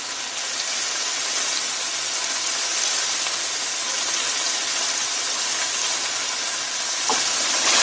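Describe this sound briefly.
Lamb karahi sizzling in oil in a steel karahi pan.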